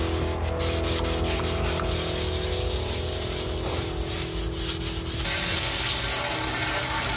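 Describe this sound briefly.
A grill brick scrubbing the rusty steel top of a Blackstone griddle.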